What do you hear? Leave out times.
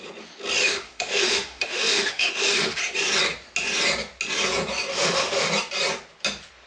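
Flat file drawn in long, even strokes along the steel rails of a chainsaw bar held in a vise, filing down the burred rail edges.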